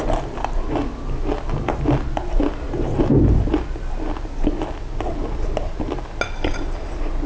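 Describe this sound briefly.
Close-mic chewing of a mouthful of dry seeds (sesame, passion fruit and anise seeds): dense, irregular crisp crunches and crackles.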